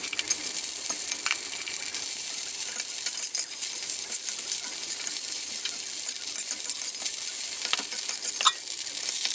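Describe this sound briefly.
Chopped Chinese sausage and raw glutinous rice sizzling in a steel wok in the sausage's own rendered fat, stirred and tossed with a metal spatula that scrapes and clicks against the pan.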